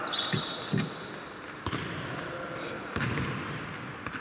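Futsal ball being kicked and passed on an indoor court: four sharp thuds, the loudest about a second in. A short high squeak sounds during the first second.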